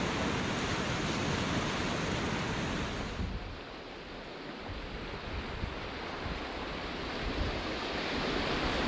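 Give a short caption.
Whitewater rapids on the Ottawa River rushing around a canoe running them, a steady dense roar of water.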